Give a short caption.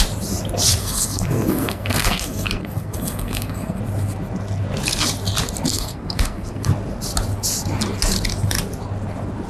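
Scissors cutting through paper.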